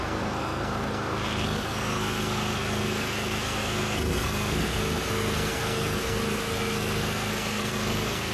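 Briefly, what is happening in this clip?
Biltema G3000 3 kW petrol generator with a four-stroke 7 hp engine running steadily under load while it powers hand tools.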